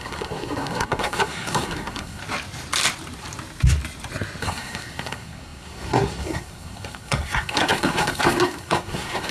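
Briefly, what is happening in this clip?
Hands handling and flexing stiff white plastic armour parts: scraping and rustling.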